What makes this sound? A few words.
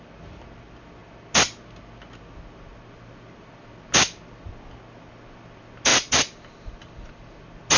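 desoldering pump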